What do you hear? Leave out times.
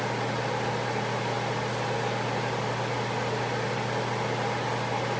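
Steady room hum from a motor or fan: a constant low drone under an even hiss.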